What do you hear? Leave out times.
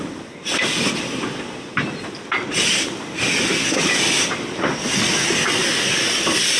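L&Y 'Pug' 0-4-0 saddle tank steam locomotive working slowly with a rake of wagons: irregular soft exhaust beats and knocks.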